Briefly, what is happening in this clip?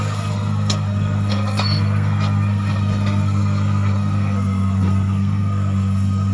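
Komatsu PC300 hydraulic excavator's diesel engine running with a steady, unbroken drone while the machine swings and works, with a few sharp knocks and clanks now and then.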